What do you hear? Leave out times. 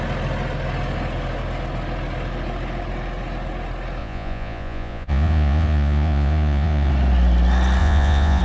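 Cummins K19 diesel engine of a repowered John Deere 8970 tractor, running steadily with a low, even hum.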